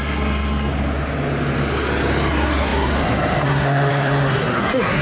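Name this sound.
vehicle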